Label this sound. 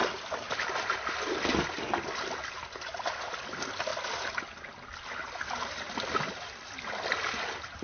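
water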